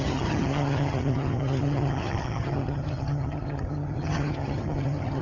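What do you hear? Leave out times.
Crawler excavator's diesel engine running steadily while the machine works.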